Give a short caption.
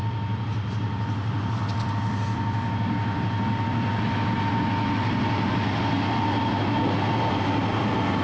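Freight train carrying fuel tank cars passing close by, heard from inside a tent: a loud, steady rumble of wheels on the rails with clickety-clack and a faint whine that fades out.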